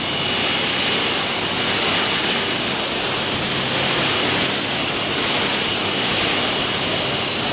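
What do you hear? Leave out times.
Four-axis gantry CNC drilling machine running, a steady roar with several thin, high-pitched whines that fade in and out, over the busy hum of an exhibition hall.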